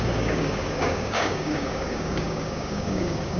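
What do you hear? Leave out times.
Old black sewing machine stitching fabric, running steadily with scattered sharp clicks.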